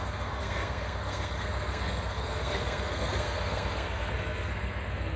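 Semi-truck diesel engine idling steadily, a low even rumble.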